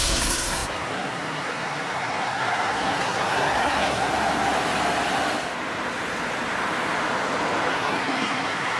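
Sentosa Express monorail train running along its elevated concrete beam: a steady rumble and hiss, louder near the middle and duller after a change about six seconds in. A short bright burst of noise opens it.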